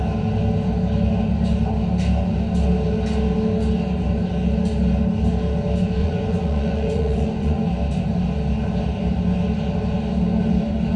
contact mic on Metro entry railing, Istanbul
escalators provide a constant drone that resonates in a railing at the entry to the Metro
20 February, 13:11